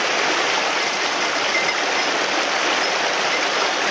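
Shallow, clear mountain stream running over stones in a riffle: a steady rush of water.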